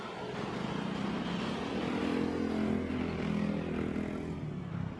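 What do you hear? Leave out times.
Twin-engine jet airliner on final approach to land: a steady, loud engine rumble with low droning tones that slowly waver.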